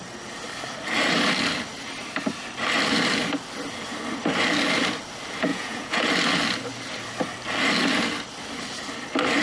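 Sewer camera's push cable being pulled back out of the line by hand, in even strokes about every one and a half seconds: each pull a rubbing, scraping swish, with a few sharp clicks between pulls.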